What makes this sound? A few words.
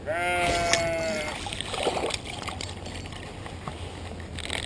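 sheep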